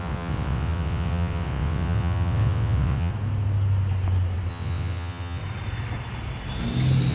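A car engine running in the street, its low hum swelling about halfway through and again near the end, under a thin high whine that drifts slowly up and then down in pitch.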